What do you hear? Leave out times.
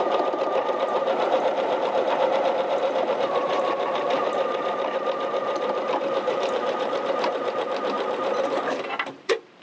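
Electric sewing machine stitching steadily at a constant speed.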